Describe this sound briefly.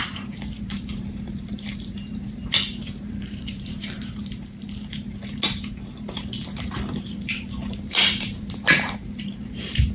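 Close-up chewing of crab meat, with irregular crunches and clicks as crab shell is picked apart by hand. A faint steady hum runs underneath.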